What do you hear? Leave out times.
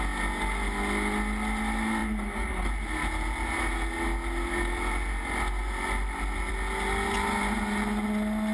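Race car engine heard from inside its stripped, roll-caged cabin at racing speed.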